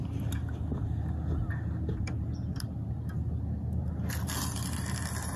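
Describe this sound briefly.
A spinning reel being worked after a cast.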